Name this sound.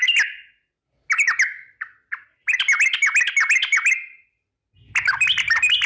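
bulbul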